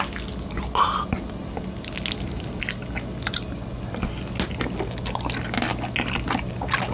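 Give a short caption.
Close-miked eating sounds: a spoon stirring and scooping sticky rice mixed with snow crab innards and sesame oil in a bowl, and wet, squelching chewing with frequent sharp clicks and smacks. A steady low hum runs underneath.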